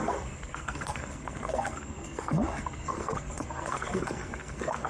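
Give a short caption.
Splashing and rustling as a hooked trout is played and landed on a spinning rod, with many small irregular clicks.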